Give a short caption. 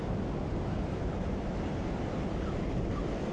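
Steady wind buffeting the microphone, with choppy water washing against the breakwater rocks.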